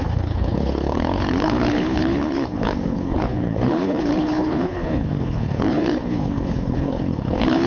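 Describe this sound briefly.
Motocross dirt bike engine revving hard and easing off over and over.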